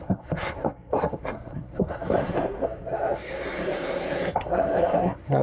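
Metal putty knife scraping and stirring powdered setting-type joint compound ("hot mud") with a little water in a metal pan. It starts as a few separate scrapes and clicks, then becomes steadier, continuous scraping from about halfway.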